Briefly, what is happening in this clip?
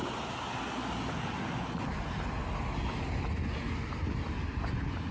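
Wind rushing over a phone microphone while running beside a road, with traffic noise and faint regular footfalls.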